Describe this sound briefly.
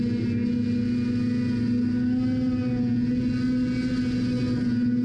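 Personal watercraft engine running at a steady cruising speed across the water: one even, unchanging drone with no revving, over a rush of water and wind noise.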